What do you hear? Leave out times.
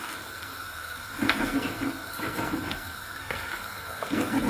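A large pot of chicken stew simmering on a gas hob while a wooden spoon stirs it: liquid bubbling and sloshing.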